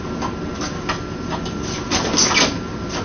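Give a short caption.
Cat's Meow battery-powered cat toy running, its motor giving a faint steady whine while the wand moving under the nylon cover makes irregular ticks and clicks. A cat paws at the rustling fabric.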